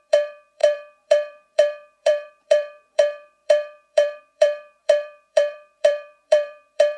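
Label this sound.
cowbell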